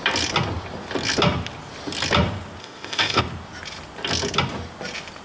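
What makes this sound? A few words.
ratchet wrench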